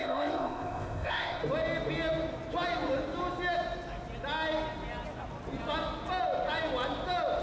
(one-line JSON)
{"title": "Taipei, Taiwan - Protests", "date": "2012-03-08 11:15:00", "description": "Protests, Rode NT4+Zoom H4n", "latitude": "25.04", "longitude": "121.52", "altitude": "11", "timezone": "Asia/Taipei"}